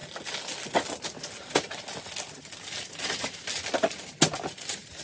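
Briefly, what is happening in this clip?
Wrapping paper crinkling and rustling as a gift is wrapped, with scattered light taps and clicks.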